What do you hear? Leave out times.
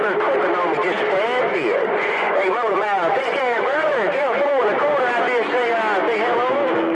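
CB radio receiver on channel 28 carrying a pile-up of distant skip stations: several voices overlap, garbled and unintelligible, with steady and wavering whistles where carriers beat against each other.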